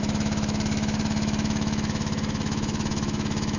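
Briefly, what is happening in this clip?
Small lawnmower engine running at a steady speed, an even pulsing hum that holds one pitch throughout.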